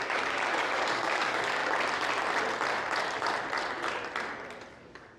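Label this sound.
applause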